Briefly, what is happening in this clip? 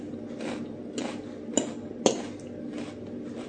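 Bites and chewing of a crispy puffed rice cake spread with avocado.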